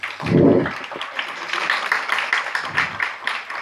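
Audience applauding: many hands clapping in a steady patter, with a brief louder low sound about half a second in.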